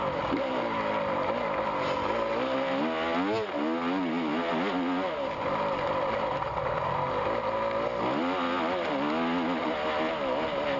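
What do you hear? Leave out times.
Honda 250 four-stroke motocross bike engine, heard close from on board, revving up and falling back again and again as the bike is ridden round a dirt track.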